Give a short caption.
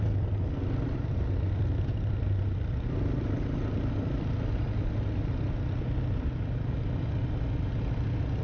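Honda FourTrax Recon ATV's single-cylinder engine running steadily as the quad rides along a gravel trail.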